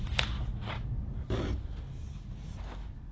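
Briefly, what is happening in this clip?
Handling noises: a few short, sharp clicks and knocks.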